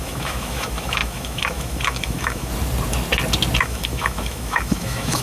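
Mother dog licking and chewing at a newborn puppy to clear away the birth sac: irregular wet smacks and clicks.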